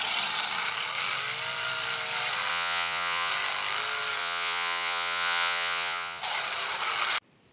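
Small RC rock crawler's electric motor and gearbox whining as it climbs, the pitch rising and falling with the throttle over a constant hiss of drivetrain and tyre noise. The sound cuts off suddenly about seven seconds in.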